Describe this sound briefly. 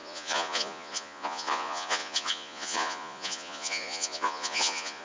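Tennis serve and rally.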